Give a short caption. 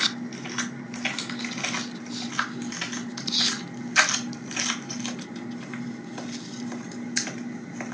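Scattered clicks, taps and scrapes of objects being handled, at irregular intervals, over a steady low hum.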